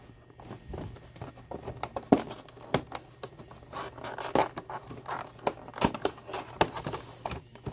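Hands handling and opening a cardboard microphone box: irregular rustling, scraping and sharp clicks of paperboard as the box is turned over and its lid is lifted open, the loudest click about two seconds in.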